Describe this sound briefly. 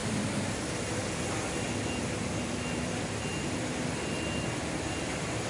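Steady rushing background noise with no distinct events and a few faint steady tones in it.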